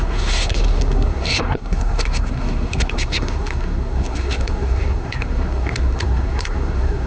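Camera being handled and repositioned inside a 2002 Jeep TJ: a scatter of small clicks and knocks, with a sharper knock about one and a half seconds in. Under it runs the steady low hum of the running Jeep.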